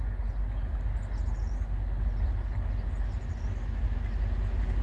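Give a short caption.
Two diesel freight locomotives approaching under power, a low engine rumble growing steadily louder as they near. Small birds chirp over it for much of the time.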